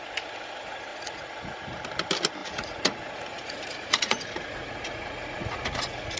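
Keys and the lock of a metal cluster mailbox, and its compartment doors, making a string of sharp metallic clicks and clanks, thickest in the middle, as mail is pulled from an open compartment. Steady outdoor background noise underneath.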